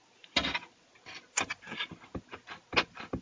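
Light, irregular clicks and taps of a circuit board being worked loose from its slot inside a computer-style control box.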